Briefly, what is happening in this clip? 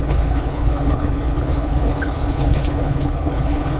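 A safety razor scraping lathered stubble in a few short, faint strokes, over a steady low hum in the room.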